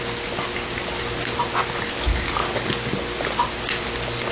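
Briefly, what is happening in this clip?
A British Shorthair cat eating wet food from a small cup: faint, irregular wet clicks of licking and chewing.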